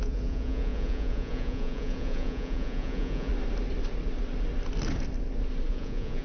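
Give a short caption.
Irisbus Cityclass city bus with its Iveco Cursor natural-gas (CNG) engine running under way, heard from the driver's seat as a steady low drone.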